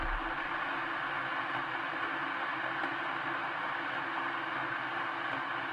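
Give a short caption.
SMEG electric kettle heating water: a steady, even hiss with a low hum beneath it.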